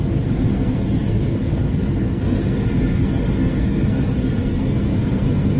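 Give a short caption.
Aircraft cabin noise during the landing approach: a steady low roar of engines and airflow. A faint high whine shifts in pitch a few times.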